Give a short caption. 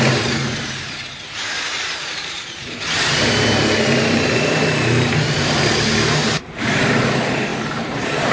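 Corded electric drill boring through wooden window-frame timber with a long homemade bit filed from 8 mm steel rebar. The motor runs in several long stretches, its whine rising and falling as the bit takes the load.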